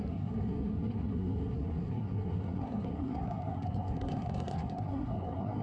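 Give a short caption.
A 2007 MCI D4500CL coach's Caterpillar C13 ACERT diesel with Allison automatic transmission, heard from inside the cabin.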